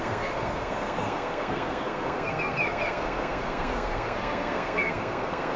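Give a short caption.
Small songbirds chirping faintly and intermittently over a steady rushing background noise.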